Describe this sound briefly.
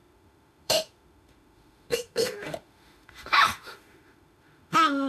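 Toy poodle making a few short, sharp huffing grunts.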